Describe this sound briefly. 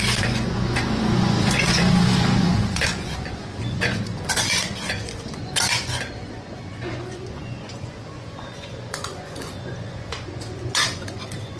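Steel spoon and ladle clinking and scraping against stainless steel plates and bowls while idli and ghugni are dished out.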